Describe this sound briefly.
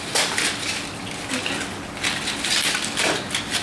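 Lemon leaf (salal) stems being stripped by hand: a handful of sharp, irregular snaps as side shoots are broken off, with leaves rustling between them.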